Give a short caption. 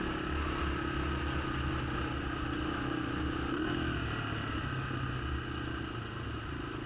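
Honda ATC 250SX three-wheelers' single-cylinder four-stroke engines running under way over rough ground, with a low rumble throughout.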